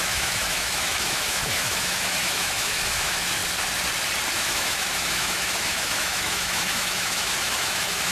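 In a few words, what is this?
water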